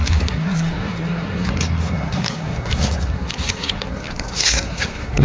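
Soft crackling and rustling as a roll of butyl tape and its paper backing are handled, with a thump near the end.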